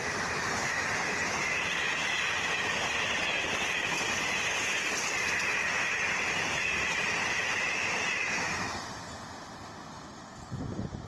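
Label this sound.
passenger train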